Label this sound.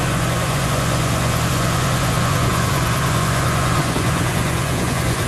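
helicopter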